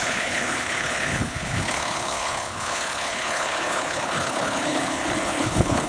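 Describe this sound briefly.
Corded jigsaw cutting through a plastic car bumper cover along a template, running steadily and loudly.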